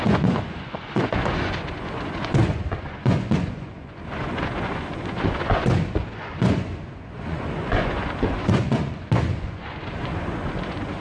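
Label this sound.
fireworks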